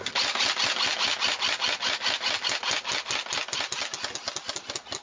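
Airsoft rifle firing a long continuous burst of rapid shots, about ten a second.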